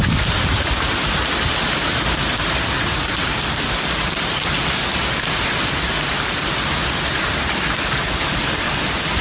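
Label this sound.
rain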